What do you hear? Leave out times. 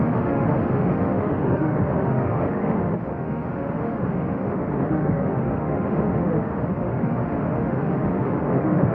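Heavy downpour with wind: a loud, steady rushing noise that shifts a little in level now and then.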